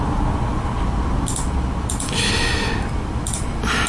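Computer mouse button clicking: about four short, sharp clicks, each a quick press-and-release pair, spread over a few seconds as line segments are placed in a CAD sketch, with a brief soft hiss in the middle.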